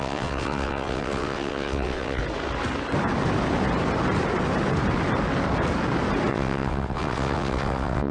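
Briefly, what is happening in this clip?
Military helicopter in flight, a dense rotor and engine din, mixed with gunfire and the launch of rockets.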